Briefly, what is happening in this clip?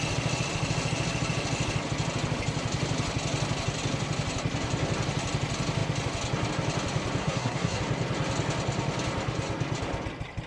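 Briggs & Stratton 8 hp single-cylinder engine of a 1985 Toro 826 two-stage snowblower running.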